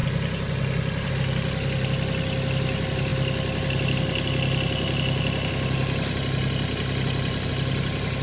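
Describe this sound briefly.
Cat 301.4C mini excavator's diesel engine idling steadily with a regular low beat, heard close from the operator's seat.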